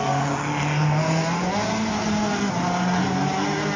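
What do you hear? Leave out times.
A field of National Hot Rod race cars lapping the oval, several engines revving at once, their pitches overlapping and rising and falling as the cars go round, with no let-up.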